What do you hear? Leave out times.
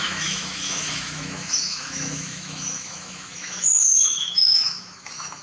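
Outdoor insect and bird chorus: steady, faint, high repeated chirping.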